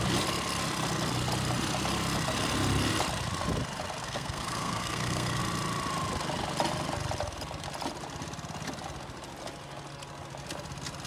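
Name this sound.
engine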